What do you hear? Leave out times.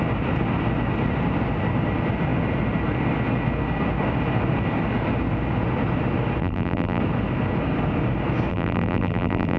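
Interior running noise of a Taiwan High Speed Rail 700T train at speed, heard inside the passenger car.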